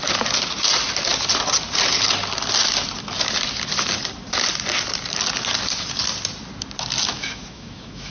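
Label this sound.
paper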